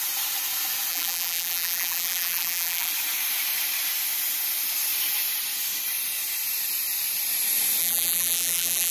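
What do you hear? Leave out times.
CNC plasma cutter's torch hissing steadily as it cuts steel plate.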